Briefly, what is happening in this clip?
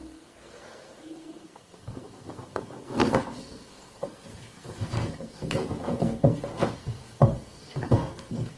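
A tabby kitten play-fighting with a hand on a wooden floor: irregular flurries of thumps, scrabbling paws and bumps.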